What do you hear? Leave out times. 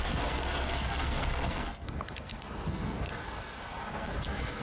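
Heavy rain pelting a car's roof and windshield while driving, over a low road rumble.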